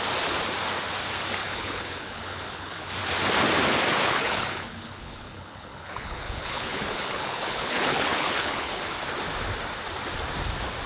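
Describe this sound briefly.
Small ocean waves breaking and washing up on a sandy beach.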